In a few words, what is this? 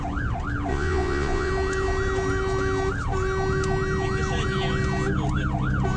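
siren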